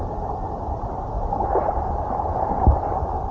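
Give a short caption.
Sea water lapping and splashing around a microphone held just above the surface, over a steady low rumble.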